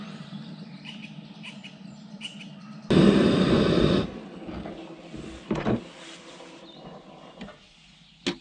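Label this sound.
pouring water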